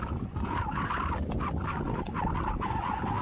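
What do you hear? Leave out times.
Hooves of a Friesian horse clip-clopping steadily on an asphalt road as it pulls a driving carriage, over a steady low rumble of road and wind noise.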